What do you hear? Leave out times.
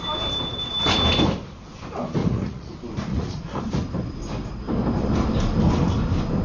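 Tram at a stop.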